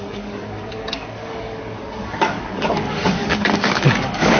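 A few light metallic clicks and knocks in quick succession, from hands and parts working at the car's gearbox, after a couple of quiet seconds; a rushing hiss builds up near the end.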